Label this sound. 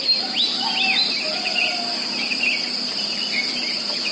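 rooster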